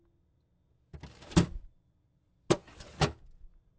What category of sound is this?
Sound effects > Objects / House appliances